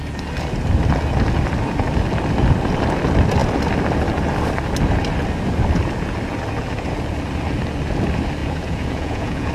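Mountain bike descending a dirt singletrack: wind buffeting the body-mounted camera's microphone over the rumble of tyres on dirt and stones, with the bike rattling and a few sharp clicks and knocks from rocks and roots.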